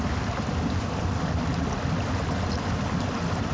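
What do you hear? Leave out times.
A small rocky stream running steadily, a continuous rush of water.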